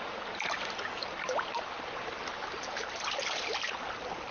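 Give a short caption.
Running stream water, a steady rush.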